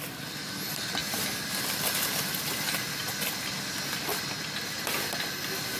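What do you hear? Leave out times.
Outdoor background ambience.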